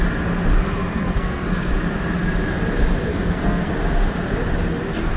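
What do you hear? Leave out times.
Paris Métro train rumbling past.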